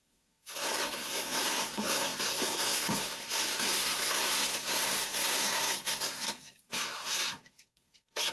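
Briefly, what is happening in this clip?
Packaging of a computer part being handled and unpacked: a sharp click.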